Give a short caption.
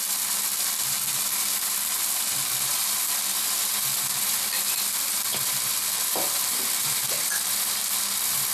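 Chopped tomatoes frying in oil in a pan, a steady sizzling hiss, with a few light knocks of a utensil against the pan.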